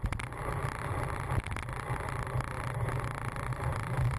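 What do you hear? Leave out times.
Ride noise picked up by a handlebar-mounted camera on a road bike moving in traffic: a low rumble with a constant clicking from the bike.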